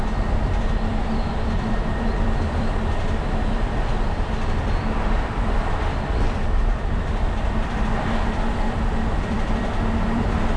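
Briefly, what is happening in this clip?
In-cab sound of a Dennis Eagle Elite bin lorry on the move: its Volvo six-cylinder turbo diesel runs at a steady drone under road and tyre noise.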